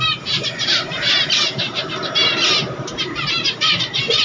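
Finches chirping: bursts of quick, high-pitched chirps that come again about once a second.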